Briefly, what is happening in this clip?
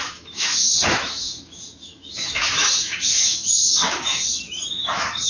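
A run of short, breathy, hissing bursts from a performer's breath and mouth as he moves.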